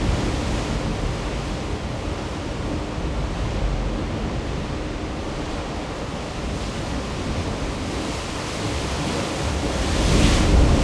near Kilchiaran Bay on the west coast of Islay is a wonderful blow hole. This recording is an extract from a recording made in a narrow fissure a couple of metres from the main blow hole. I suspended a pair of microphones (omnis based of Primo capsules) fixed to a coat hanger (thanks Chris Watson) into the cavern by about 2 metres recording to an Olympus LS 14.